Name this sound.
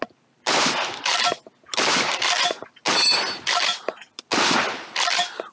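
shotgun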